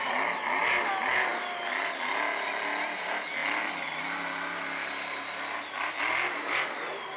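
Monster truck's supercharged V8 engine revving up and down as the truck drives over dirt jumps, with voices over it.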